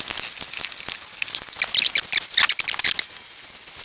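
A sponge applicator wiping across a plastic headlight lens, laying on clear coat, as a run of quick, scratchy swishes. They are densest about two to three seconds in, with a few more near the end.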